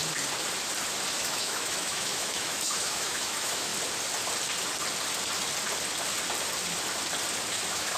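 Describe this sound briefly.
Steady rain, an even hiss with many small drops ticking close by. Faintly under it, a low sound wavers in pitch on and off.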